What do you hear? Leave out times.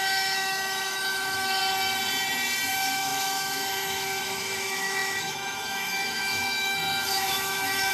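CNC router spindle running with a steady high whine as its bit mills a circular pocket into a wooden board.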